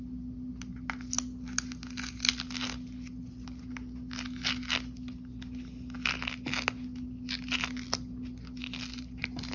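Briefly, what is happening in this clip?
Peel being torn off a mandarin orange by hand, close up.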